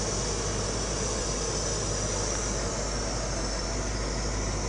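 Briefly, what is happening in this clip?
A 460 V8 in a 1976 Lincoln Continental Mark IV idling steadily.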